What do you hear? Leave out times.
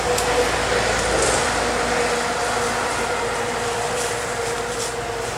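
A passing vehicle.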